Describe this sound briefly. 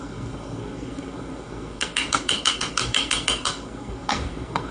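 Light, sharp clicks from handling shotshell reloading components at the bench.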